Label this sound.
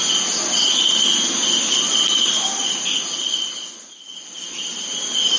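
insects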